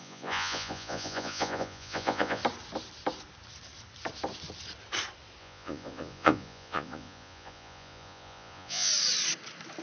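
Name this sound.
electric screwdriver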